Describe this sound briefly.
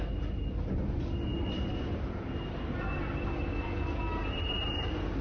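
BTS Skytrain train running with a steady low rumble, and a thin high tone that keeps starting and stopping over it.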